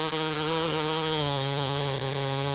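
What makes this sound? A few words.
chainsaw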